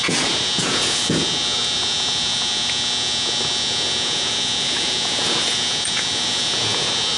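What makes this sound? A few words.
metal parts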